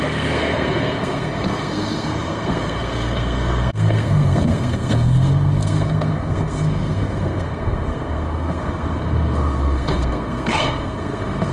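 Mini One hatchback's tailgate slammed shut with one loud thump about ten and a half seconds in, after a few lighter knocks from loading the boot.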